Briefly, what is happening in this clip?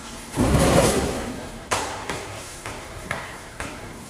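Paper ballot sheets rustling and being shuffled by hand on a table.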